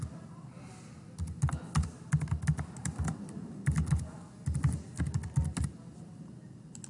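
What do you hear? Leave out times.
Typing on a computer keyboard: quick keystroke clicks in bursts, with short pauses between them.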